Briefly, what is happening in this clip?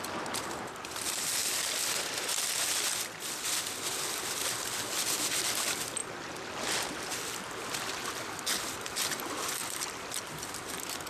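Dry twigs snapping and dry straw rustling as kindling is broken and laid out by hand.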